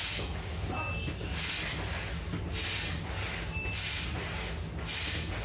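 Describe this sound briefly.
Manual air pump inflating a K2 inflatable kayak.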